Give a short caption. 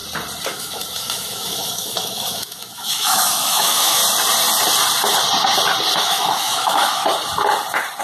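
Washed rice frying in hot oil with garlic and onion in a saucepan, a spoon stirring and scraping it against the pan in many quick uneven strokes.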